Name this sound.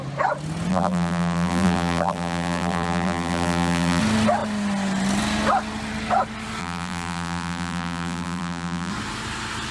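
hovercraft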